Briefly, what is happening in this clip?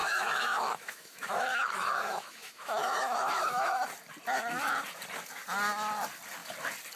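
Caught wild sow squealing again and again in loud, strained cries with short breaks between them, the sound of a hog pinned by hunting dogs.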